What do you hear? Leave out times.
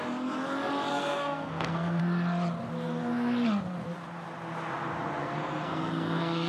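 Several Ferrari supercars accelerating away one after another, their engines rising in pitch through the gears and dropping back at each upshift.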